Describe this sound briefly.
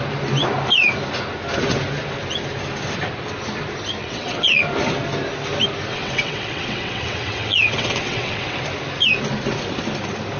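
Canary bathing in a shallow water dish, fluttering its wings and splashing.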